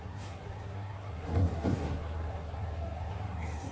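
Steady low hum of a running oven, with a couple of knocks about one and a half seconds in as a baking tray is handled in the open oven.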